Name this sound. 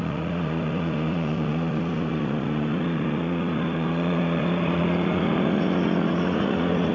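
motorcycle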